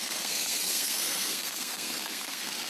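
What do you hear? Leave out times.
Steady rain falling, an even hiss without breaks.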